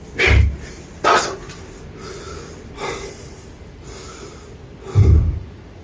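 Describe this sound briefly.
A man's short, forceful exhalations with martial-arts movements, five in all. Two of them have a low thud beneath.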